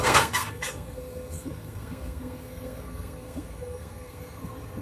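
Sumitomo SH210 excavator working: its bucket digs into rocky soil with a short burst of scraping and clattering stones about a second long at the start, then the diesel engine runs on with a steady hum.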